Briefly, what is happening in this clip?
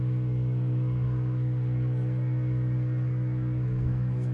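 A boat engine running at a steady speed, one constant droning tone that does not change pitch, with a few brief low bumps.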